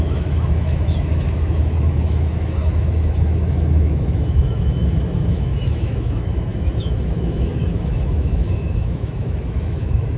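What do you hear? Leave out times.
Steady low rumble of distant city traffic.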